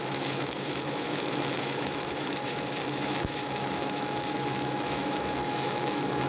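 Stick-welding arc (SMAW, 7018 rod) burning on a horizontal groove weld: a steady, dense crackle and sizzle with a faint steady tone under it. The pass runs quickly, and the arc stays put without arc blow.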